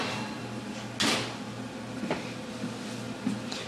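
A disposable aluminium foil pan being handled and set down on a counter: a sharp rattling crinkle at the start and another about a second later, then a few lighter ticks, over a faint low steady hum.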